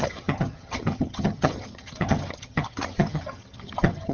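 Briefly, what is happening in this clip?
A hoe chopping and dragging through a pit of wet mud.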